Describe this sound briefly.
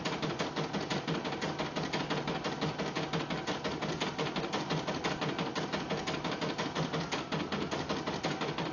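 CNY E900 portable embroidery machine stitching a design: a fast, even stream of needle strokes as the embroidery unit moves the hoop.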